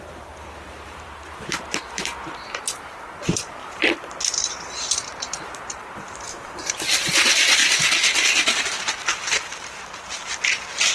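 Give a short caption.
Air blown through a fire-blowing pipe into campfire embers.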